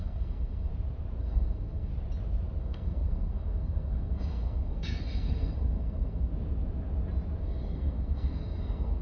cologne, altstadt, rheinufer, an eisenbahnbrücke
an historischer eisenbahnbrücke, nachmittags, zugüberfahrt im hintergrund aufbau eines marktstandes
soundmap nrw: social ambiences/ listen to the people - in & outdoor nearfield recordings
29 December 2008, ~21:00